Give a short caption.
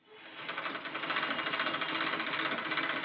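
Household sewing machine stitching a seam through cotton fabric.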